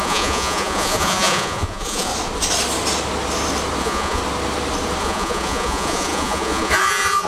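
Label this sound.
train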